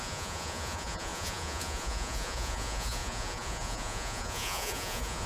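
Painter's tape pulled off its roll in one short ripping strip near the end, over a steady low rumble.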